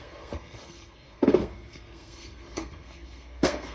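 Knocks of a wooden stool being carried and moved: a dull knock about one and a half seconds in and a sharper click near the end, with a few light taps between.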